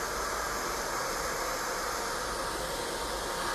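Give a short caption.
Hand-held hair dryer fitted with a diffuser, running steadily, its sound shifting a little as it is moved through the hair.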